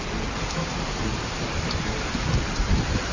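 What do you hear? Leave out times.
Heavy rain pouring onto a waterlogged street.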